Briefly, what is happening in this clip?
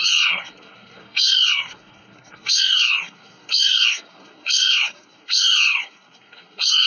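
A cat meowing over and over.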